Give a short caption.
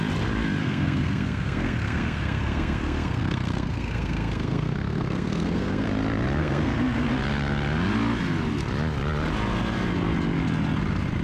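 Kawasaki motocross dirt bike engine at race pace, heard from on board, revving up and falling back over and over as the rider accelerates, shifts and rolls off around the track.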